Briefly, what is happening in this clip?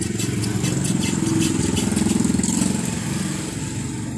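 A thin blade scraping and prying the old surround and glue off a Bose 301 Series IV woofer's metal basket rim, heard as quick scratchy ticks.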